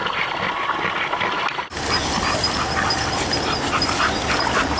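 A dog panting steadily, with a single sharp click a little under two seconds in.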